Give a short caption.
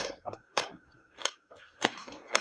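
Close-up chewing and crunching of mouthfuls of dry mixed seeds and chili flakes: dense runs of crisp crackles and clicks, in bouts with short pauses.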